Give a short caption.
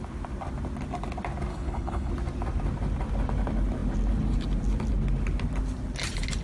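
Rapid, irregular light taps of a brush dabbing alcohol ink onto the painting surface, over a low steady hum.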